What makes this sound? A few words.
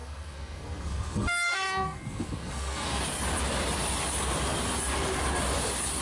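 train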